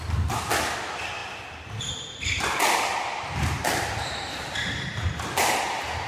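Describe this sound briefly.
Squash rally.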